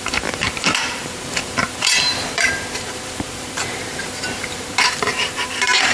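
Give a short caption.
Aviation tin snips cutting a painted sheet-steel engine air guide: irregular sharp metallic snips and clicks as the jaws bite.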